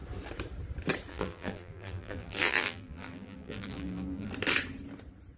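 Cardboard box sealed with packing tape being torn open by hand: crinkling and rustling with three sharp rips, the loudest about two and a half seconds in.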